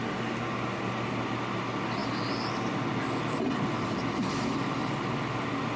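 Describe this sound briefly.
Hot-air rework station blowing a steady stream of air, with the low hum of its blower, while heating an iPhone 6 logic board's metal shield frame to melt the solder.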